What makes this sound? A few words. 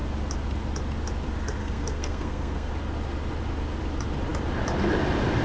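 car air conditioner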